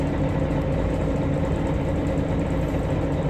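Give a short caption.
Diesel engine of a MAN NG313 articulated city bus idling steadily, heard from inside the passenger cabin, its pitch holding level throughout.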